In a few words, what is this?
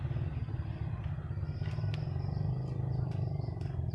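engine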